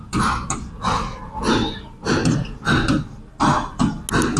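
Writing on a board by hand: a run of short scratchy strokes, with a few sharp taps near the end.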